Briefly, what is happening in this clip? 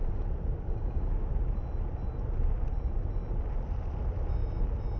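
Steady rush of airflow over the microphone of a camera on a flying hang glider's wing, heavy and low, with a faint thin whistle running through it.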